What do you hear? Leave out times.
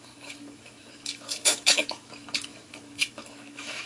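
Close-miked eating by hand: chewing and mouth sounds, with fingers and food clicking and scraping on ceramic plates and a shrimp being pulled apart.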